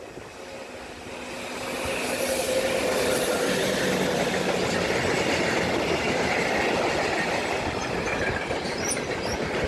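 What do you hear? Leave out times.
Freight train passing close by.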